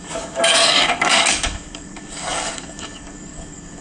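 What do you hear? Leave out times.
Small clicks and rubbing from a smartwatch and its magnetic charging cable being handled on a table.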